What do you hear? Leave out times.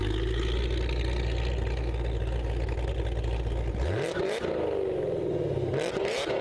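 Hennessey Exorcist's supercharged 6.2-litre V8, with headers and a straight-pipe exhaust, at full throttle as the car passes close and pulls away. Its pitch climbs and drops with each gear shift.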